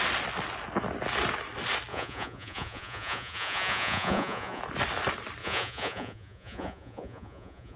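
Rubber-gloved hands squeezing and rubbing a lathered bar of soap in a basin of thick foam: wet squishing of suds in several swells, quieter for the last couple of seconds.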